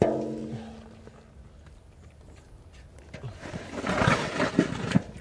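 Metal basin struck once with a sharp clang that rings on for about a second, as a fish lands in it. Later, a second or so of rapid wet slapping and scraping from fish thrashing in the basin.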